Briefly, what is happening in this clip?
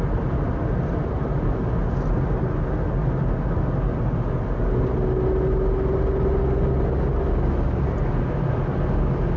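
Steady rumble of a car driving on an asphalt road, engine and tyre noise heard from inside the cabin.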